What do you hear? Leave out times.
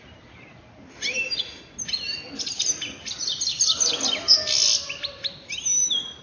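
Caged goldfinch singing.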